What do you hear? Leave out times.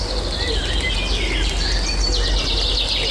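Songbirds singing in woodland: several rapid trilled phrases.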